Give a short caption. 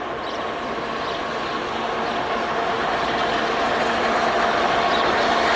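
Distant train approaching, a steady rumble with a hum of several even tones that grows slowly louder.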